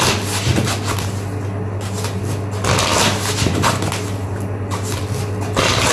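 A deck of oracle cards being shuffled by hand, in short bursts: one right at the start, one about three seconds in and one near the end. A low steady hum runs underneath.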